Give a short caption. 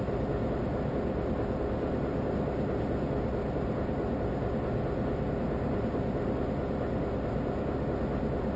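Taiwan Railway locomotive standing close by with its machinery running: a steady, unchanging rumble with a low hum.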